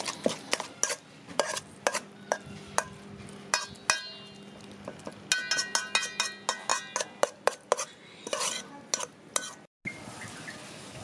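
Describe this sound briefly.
A metal spoon stirring and scraping a wet mix of chopped vegetables and egg in a stainless steel bowl, with many quick clinks of the spoon against the bowl.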